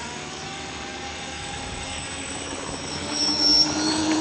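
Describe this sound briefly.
Twin electric motors of a radio-controlled Boeing 247 scale model, each driving a three-blade propeller, whining at full power on the takeoff run.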